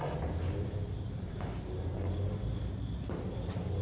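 A cricket chirping in short, evenly spaced high chirps, a little more than one a second, over a low steady hum. Scattered footsteps and knocks come through as well, the sharpest about three seconds in.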